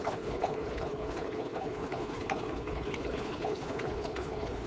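Electric tabletop wet grinder running, its steel drum turning against a stone roller with a steady drone and scattered clicks. It is churning soaked parboiled rice that has been ground to a fine, smooth batter.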